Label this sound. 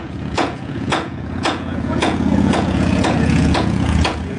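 knife chopping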